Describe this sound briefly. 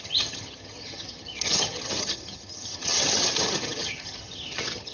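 Leaves and twigs of a round-lemon tree rustling in short bursts as a hand tugs at a fruit to pick it.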